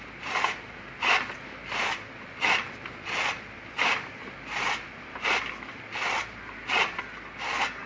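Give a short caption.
Hand-cranked toka chaff cutter.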